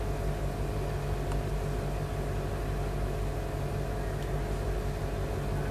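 Steady low appliance hum, a drone with a few fixed tones that stays level throughout. A short soft hiss comes near the end.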